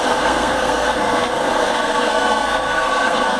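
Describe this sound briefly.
Air ambulance helicopter in flight overhead, its turbine engine and rotor running steadily.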